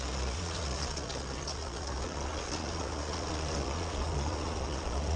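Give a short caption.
Chevrolet Niva engine pulling under load through a deep flooded puddle on a forest track, over a steady rushing and splashing of water against the body.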